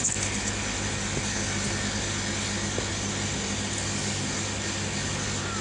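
Steady low room hum and hiss, with a brief rustle just after the start and a faint click about three seconds in, as jumper wires are handled and pushed into a breadboard.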